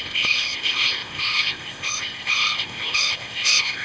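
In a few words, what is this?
animal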